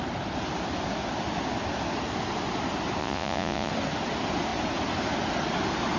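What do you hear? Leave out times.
River rapids rushing over a rocky ledge: a steady wash of water noise that grows louder as they are approached, holds steady.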